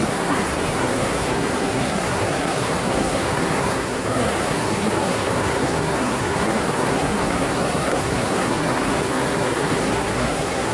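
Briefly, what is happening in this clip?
Fast creek water rushing steadily over rocks in whitewater rapids.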